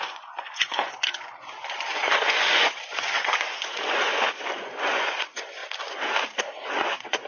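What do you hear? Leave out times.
Close-miked chewing of crushed ice coated in matcha and milk powder.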